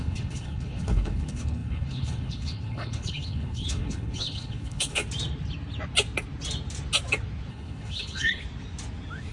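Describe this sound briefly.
Caged chukar partridges calling: scattered short high chirps and clicks.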